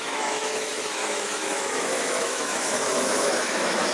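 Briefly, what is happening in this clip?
Pack of Pro Late Model stock cars' V8 engines running at racing speed, a continuous drone from the field. Cars pass close several times, each pass falling in pitch as it goes by.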